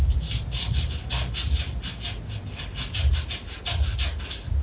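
Pastel pencil stroking on sanded pastel paper: a quick run of short, faint scratches, several a second, over soft low thumps.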